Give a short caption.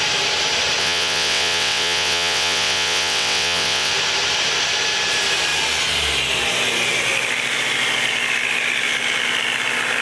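Table saw running and ripping a hard maple vise jaw stood on edge against the fence, the first cut of a rabbet along the jaw's top edge.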